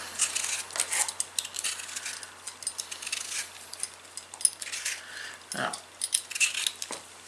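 Potatoes being peeled by hand: a run of faint, irregular scraping and small clicks of the blade against the skin.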